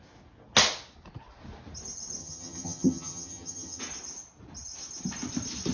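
Kittens playing on a hard floor and in plush beds: soft thumps and scuffles of small paws, with one sharp snap about half a second in. A high, even hiss starts about one and a half seconds in and runs nearly to the end.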